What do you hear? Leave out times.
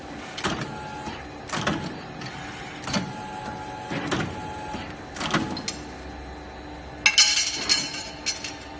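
CNC servo tube bending machine bending steel tube into car headrest frames.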